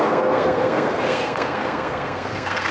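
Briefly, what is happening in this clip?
Hockey skate blades scraping and carving on rink ice as a goalie moves about the crease, broken now and then by sharp knocks and thuds of pads, stick or puck.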